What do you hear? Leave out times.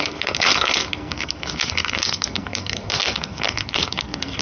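Plastic snack wrapper crinkling and tearing as it is handled and opened by hand.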